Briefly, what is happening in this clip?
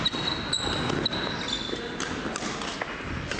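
Badminton rally.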